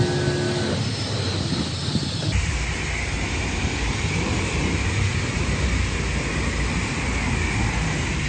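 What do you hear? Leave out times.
Self-service car wash bay: high-pressure wash wand spraying with its pump running, a steady hiss cut together from several short clips.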